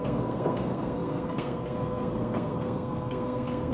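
Chalk writing on a blackboard: a quiet, irregular run of taps and scratches as each letter is stroked out.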